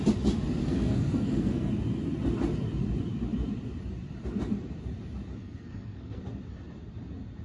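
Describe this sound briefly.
E531-series electric commuter train running along the platform, its wheels clacking over rail joints.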